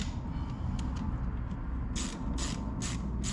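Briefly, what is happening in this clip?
Hand ratchet wrench clicking in short back-and-forth strokes as it loosens a bolt on the engine's heater-line bracket.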